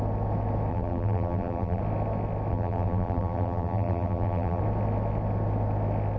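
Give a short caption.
Steady drone of a Sting light sport airplane's engine and propeller, heard from inside the cockpit on the landing approach.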